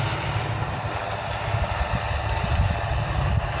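Distant John Deere 7530 tractor, a six-cylinder diesel, running steadily while it drives a Teagle topper cutting rushes, heard as a low, even drone.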